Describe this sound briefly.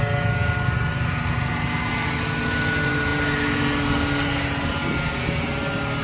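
Gyrocopter flying overhead with a steady engine-and-propeller drone.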